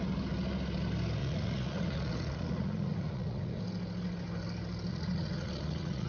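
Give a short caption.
Car engine running with a loud, steady low drone.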